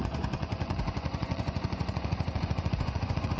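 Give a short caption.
Farm tractor's diesel engine running hard under load in wet mud, failing to pull free.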